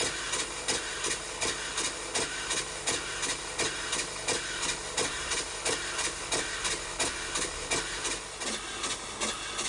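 Cotswold Heritage Atlas model steam engine running steadily on compressed air, its exhaust hissing in even puffs about three times a second.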